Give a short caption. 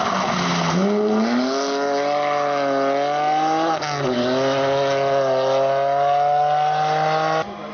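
BMW 1 Series rally car's engine accelerating hard.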